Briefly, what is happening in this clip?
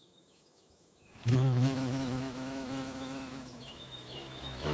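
Bumblebee buzzing in flight.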